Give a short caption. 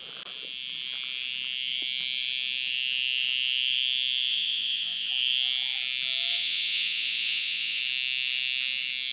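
A cicada singing at close range.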